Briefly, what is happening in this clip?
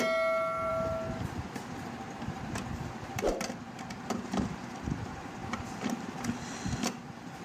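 Screwdriver turning the small metal screws of a plastic switch-and-socket board cover, with scattered clicks and scrapes over steady background noise.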